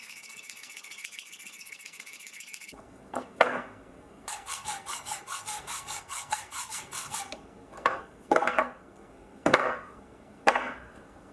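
Hand hacksaw cutting through a mild steel bar held in a vise, rasping back and forth in quick, even strokes. From about 7.5 seconds in, about six separate clunks with a short ring, as cut steel blocks are set down on a wooden bench.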